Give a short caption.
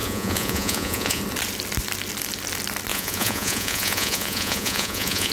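Coated chicken pieces frying in oil in a nonstick pan.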